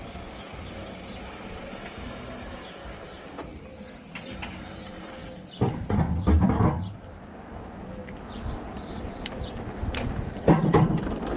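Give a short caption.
Tyre roll and wind noise from a Specialized Turbo Levo electric mountain bike riding over paved streets.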